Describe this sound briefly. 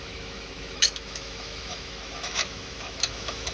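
Steel combination spanner clinking on the pressure-plate bolts of a truck clutch as they are turned.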